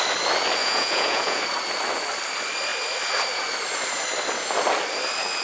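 A motor's steady high whine at several pitches that dip together early on and rise slightly later, over a constant rush of wind and sea noise.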